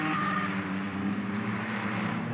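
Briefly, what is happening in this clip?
Several folkrace cars' engines revving hard as they race round the track together, many engine pitches overlapping and rising and falling through gear changes and corners.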